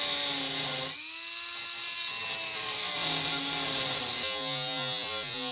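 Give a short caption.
Dremel rotary tool with a right-angle attachment and a metal cutoff wheel running at high speed, cutting through a metal bracket and throwing sparks.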